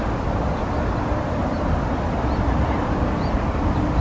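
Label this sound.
shrike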